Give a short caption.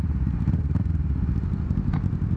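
Kawasaki Ninja 650's parallel-twin engine running under the rider, heard from the seat with a rough, buffeting rumble on the microphone.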